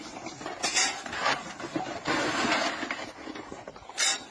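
Metal dog bowls clinking and clattering while dry dog food is poured into them, with a rattling pour about halfway through and a sharp clink near the end as the loudest sound.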